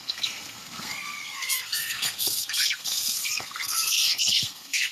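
A troop of rhesus macaques squealing and screeching while they scramble for apples: short rising-and-falling squeals in the first half, then louder, harsher screeches about four seconds in.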